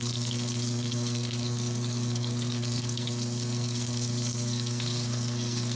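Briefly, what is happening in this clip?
Breaded mozzarella cubes frying in shallow hot oil in a nonstick pan.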